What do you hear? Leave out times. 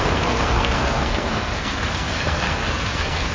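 A steady hiss like rain or splashing water runs throughout.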